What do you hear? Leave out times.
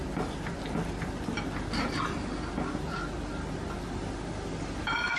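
Kitchen knife cutting a cooked chicken breast on a ceramic plate: a few light taps of the blade on the plate.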